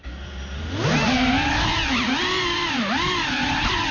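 Cinewhoop FPV drone's motors and ducted propellers whining. The pitch dips and climbs smoothly about once a second as the throttle changes. The whine rises in about a second in, after a lower steady hum.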